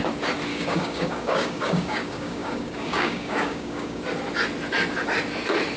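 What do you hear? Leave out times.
A 14-month-old English Cream golden retriever panting in short, irregular breaths while it wrestles a plush toy.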